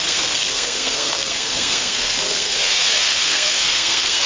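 Orange juice hitting a very hot frying pan around a duck burger patty, hissing and sizzling steadily as it boils off into steam, which deglazes the pan.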